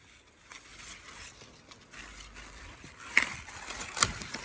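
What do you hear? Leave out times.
Large broadleaf mustard green leaves rustling and being snapped off their stalks by hand.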